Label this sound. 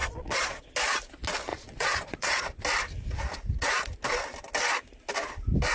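spatula scraping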